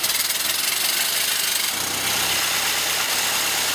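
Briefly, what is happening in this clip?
Ford Model T's four-cylinder engine being hand-cranked, with a couple of brief clicks.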